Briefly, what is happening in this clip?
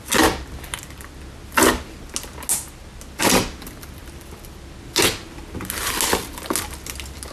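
Fingers poking and pressing into fluffy slime, each press giving a short sharp pop as air is pushed out.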